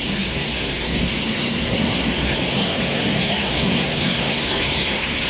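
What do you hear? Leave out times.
Steam locomotive hissing steadily, the hiss growing gradually louder.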